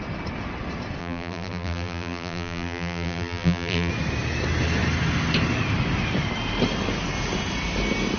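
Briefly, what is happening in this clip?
City street traffic noise.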